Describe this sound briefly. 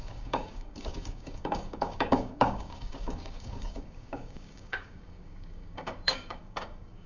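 Wooden pestle pounding king chilies into a paste in a wooden mortar: a rapid run of dull knocks.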